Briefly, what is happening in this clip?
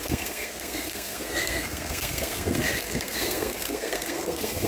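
Wind buffeting the microphone and the rumble of a bicycle rolling on a concrete road.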